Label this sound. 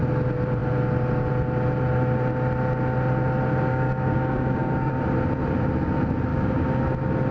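motorcycle engine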